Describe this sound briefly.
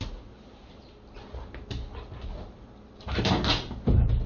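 Siberian huskies playing rough with squeaky plush toys.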